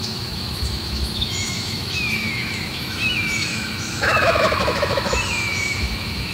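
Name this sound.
wild turkey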